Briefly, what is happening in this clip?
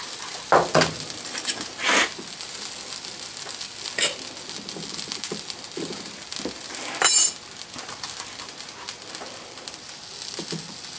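A red-hot steel vise jaw, at about 1650 degrees, being set into a thin metal tray and covered with Kasenit case-hardening powder. Sharp metal clinks, knocks and scrapes come at irregular intervals over a faint, steady sizzle as the compound lands on the hot steel.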